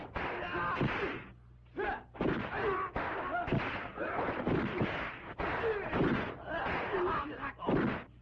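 Kung-fu film fight sound: shouts and cries mixed with sharp punch-and-kick impact effects, coming in quick bursts.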